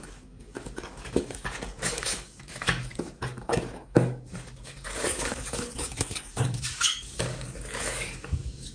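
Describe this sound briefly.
Hands unpacking a boxed mini projector: foam packing sheets and packaging rustling and crinkling, with scattered knocks and bumps as the parts are lifted out and handled.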